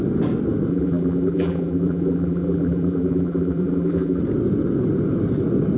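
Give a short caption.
Propane melting furnace burner running with a steady low rush, with a few sharp clinks of steel tongs against graphite ingot molds.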